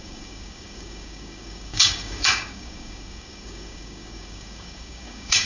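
Han-Modular connector modules snapping into a Han-Eco plastic module frame: sharp snap-fit clicks, two close together about two seconds in and one more near the end, each one a module latching home.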